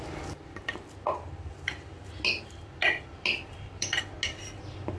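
A wooden spatula tapping and scraping against a dish as boiled mashed potato is pushed off it into a glass bowl: about ten light, sharp taps, spread unevenly from about a second in until near the end.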